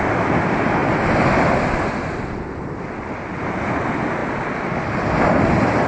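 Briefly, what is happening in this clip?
Small waves breaking and washing up a sandy beach.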